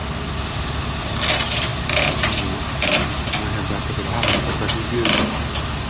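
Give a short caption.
Flatbed tow truck's engine idling steadily.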